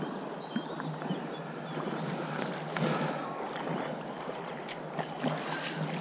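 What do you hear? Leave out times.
River water lapping and sloshing close by, with a few small scattered clicks and splashes.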